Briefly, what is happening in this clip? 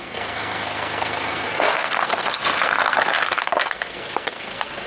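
A car idling while its tyre rolls slowly over objects.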